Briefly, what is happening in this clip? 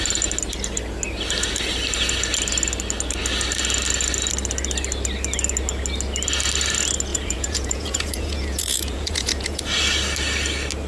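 Insects chirring steadily in high, fast trains of clicks, the sound of crickets or grasshoppers stridulating in summer vegetation.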